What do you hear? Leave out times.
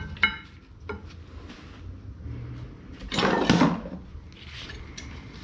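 Metal tools and brake parts being handled.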